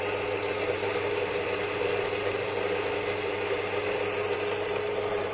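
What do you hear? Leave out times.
DIY 3D-printed espresso grinder with Mazzer 64 mm flat burrs running, its motor humming steadily as the burrs grind coffee beans and the grounds pour into the catch bin.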